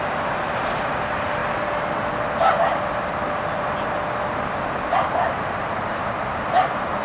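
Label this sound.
dog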